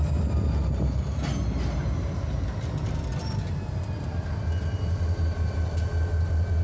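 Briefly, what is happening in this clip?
EMD SD40-2 diesel locomotives pulling a freight train, their 16-cylinder two-stroke engines running with a steady deep rumble. Thin high-pitched wheel squeal from the rails slowly falls in pitch.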